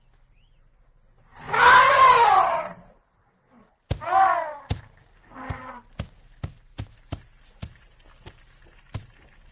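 Elephant trumpeting: one long loud call about one and a half seconds in, then a shorter call and a fainter third call near the middle. A run of sharp clicks follows, about two a second.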